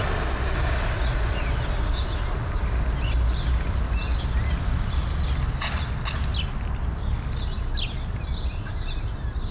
Early Morning Recording / Birds on a Rooftop - Garden President Brussels Hotel
Brussels North
Urban Sonic Environment Pandemic
24 March 2020, 06:43